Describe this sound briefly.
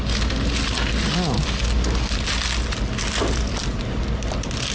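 Shop ambience: a steady low hum.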